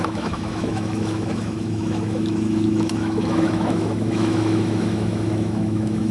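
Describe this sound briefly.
Boat engine running at a steady low hum, over wind and water noise.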